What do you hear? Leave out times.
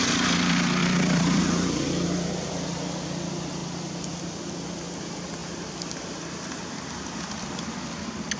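Steady low hum of a motor vehicle engine.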